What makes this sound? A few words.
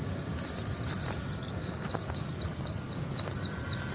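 bird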